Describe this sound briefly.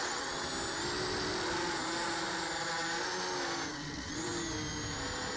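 Small drone's electric motors and propellers whining steadily.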